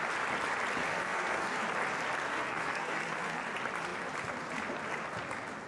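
A crowd applauding, dense clapping that gradually fades toward the end.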